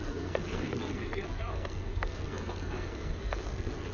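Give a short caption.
Wind buffeting the microphone over waves washing against jetty rocks.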